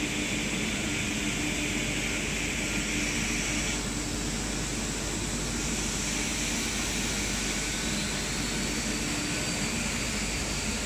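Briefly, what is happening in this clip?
Rösler shot blasting machine running: a steady, loud rushing roar with a high hiss, the noise of its blast wheels throwing abrasive shot at steel.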